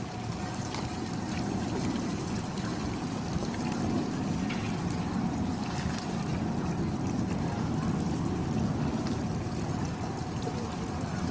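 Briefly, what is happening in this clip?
Steady low drone of boat engines running, with a faint wash of water.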